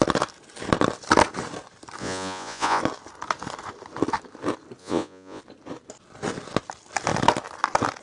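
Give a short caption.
Close-miked biting and chewing of refrozen purple crushed ice, many sharp crunches in quick succession.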